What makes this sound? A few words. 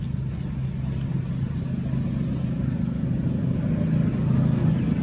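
engine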